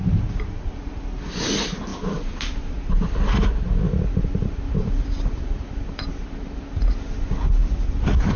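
Handling noise: rustling and a few light knocks as the camera is moved around a workbench and a loose camshaft sprocket is picked up, over a steady low hum.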